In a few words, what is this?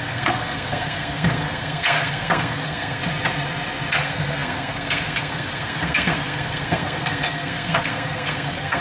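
tumble dryer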